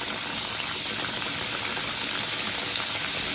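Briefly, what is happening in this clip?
Hot oil sizzling and crackling around labanga lata pastries deep-frying in a wok, with many small pops.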